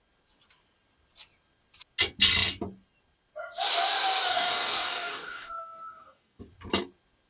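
Garden hose spray nozzle rinsing freshly picked squash and zucchini: a steady hiss of spraying water with a faint whistling tone, lasting about three seconds from about three and a half seconds in. A couple of loud knocks come before it, and a short one near the end.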